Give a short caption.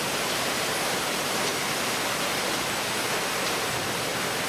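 Steady, loud din of a fish-processing line on a factory ship: conveyor machinery running and water spraying over the belts.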